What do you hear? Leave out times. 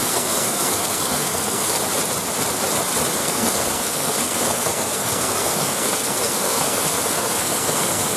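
Stream water cascading and splashing over rocks: a steady rushing sound with no break.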